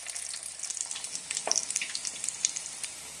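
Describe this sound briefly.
Sesame-coated egg-and-flour dough balls deep-frying in hot oil in a wok.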